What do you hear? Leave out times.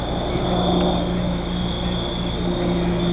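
Crickets trilling steadily in a night chorus, with a faint low hum underneath.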